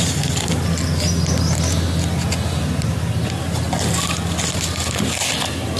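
Lollipop wrapper crinkling and tearing as fingers peel it open: a scatter of sharp crackles, over a steady low hum.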